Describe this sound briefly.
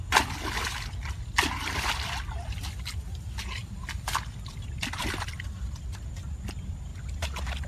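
Water splashing and trickling in short, irregular splashes.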